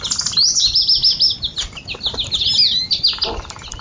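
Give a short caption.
Songbirds singing, a mix of chirps and rapid trills from several birds.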